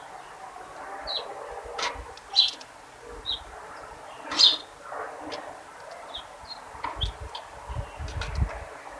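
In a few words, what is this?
bird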